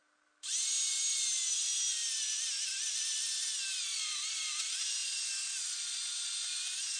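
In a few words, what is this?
chainsaw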